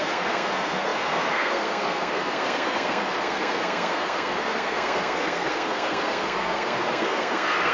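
Steady rush and trickle of shallow river water flowing past, heard close to the water surface.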